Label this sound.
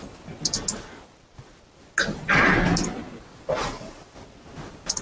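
computer mouse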